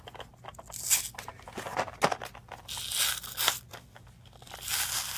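A cardboard-backed plastic blister pack of trading cards being torn open by hand: tearing and crinkling in irregular bursts, with small clicks between them.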